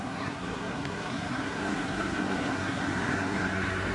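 A car engine running at low speed as the car creeps closer, growing steadily louder.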